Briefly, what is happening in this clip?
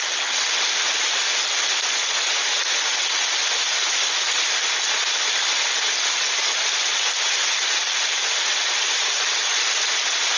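Steady hiss of heavy rain and wet-road spray, heard from inside a slowly moving car, with no change in level.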